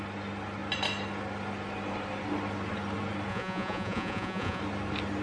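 Steady mechanical hum from a running household appliance, with a brief clink of cutlery against a plate about a second in.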